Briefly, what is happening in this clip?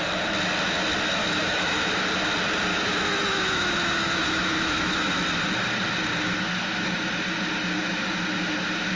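Van's RV-10 light aircraft in cruise flight: steady drone of the piston engine and propeller with wind rushing past the camera mounted outside on the wing.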